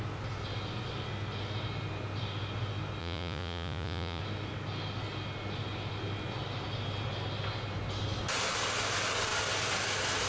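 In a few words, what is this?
hair dryer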